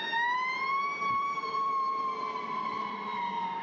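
Ambulance siren on a wail: one slow sweep that rises for about a second, holds, then slowly falls away.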